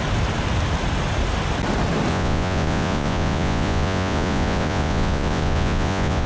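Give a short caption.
Steady rush of flowing river water.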